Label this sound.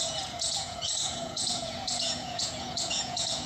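bird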